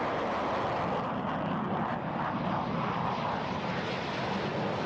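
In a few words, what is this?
jet engine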